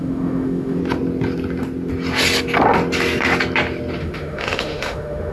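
Paper pages of a large picture book rustling and flapping as they are flipped, a handful of soft swishes starting about one and a half seconds in, over a faint steady hum.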